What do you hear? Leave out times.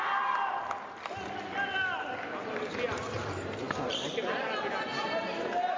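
Indistinct voices echoing in a large sports hall, with scattered knocks and clicks.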